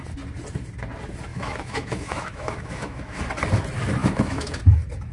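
Vinyl records and their packaging being handled during an unboxing: continuous rustling and crinkling with soft knocks, and a dull thump about four and a half seconds in.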